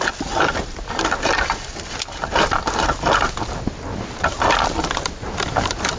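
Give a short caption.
Rattling antlers clashed and ground together as a buck-fight call: an irregular run of clicks and clatters.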